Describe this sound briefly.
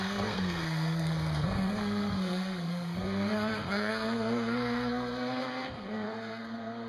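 Rally car engine coming up the stage at speed, revs climbing through the gears.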